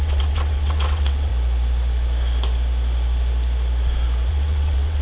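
Computer keyboard keystrokes: a quick run of clicks in the first second or so and a single one a little later. They sit over a steady low electrical hum, which is the loudest thing throughout.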